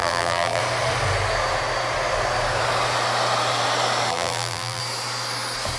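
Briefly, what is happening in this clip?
2004 Miele Art S930 upright vacuum cleaner with a suction-only nozzle, running steadily with a high motor whine and a low hum as it is pushed over a bare wood floor.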